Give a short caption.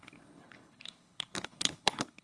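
Markers handled right up against an earphone microphone: a run of sharp clicks and taps.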